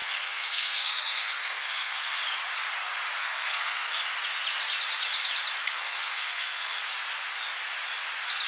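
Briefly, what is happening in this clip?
Tropical night-insect chorus.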